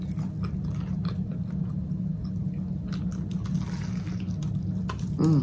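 Wet chewing and mouth sounds of someone eating a bacon and egg toast sandwich, with scattered small clicks and a bite taken about three and a half seconds in. A brief voiced hum comes just after the bite, over a steady low hum in the room.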